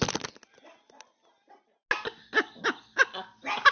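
A woman laughing in short, repeated bursts, starting about halfway through, muffled behind her hands. There is a brief crackle of handling noise at the very start.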